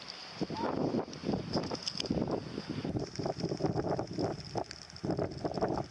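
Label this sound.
wind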